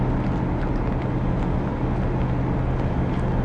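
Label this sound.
tugboat engine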